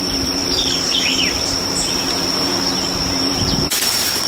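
Insects trilling steadily at a high pitch, with a few short descending bird chirps about a second in.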